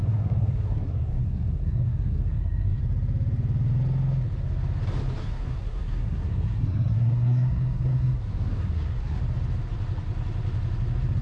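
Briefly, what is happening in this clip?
Side-by-side UTV engine running steadily along a dirt trail, heard from on board. There are scattered knocks and rattles from bumps.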